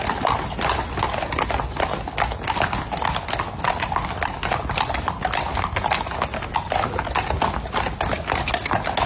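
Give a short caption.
Horses' hooves striking hard ground in a continuous clip-clop, a dense, uneven run of hoofbeats without a break.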